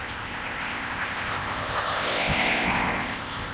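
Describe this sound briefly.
City street traffic.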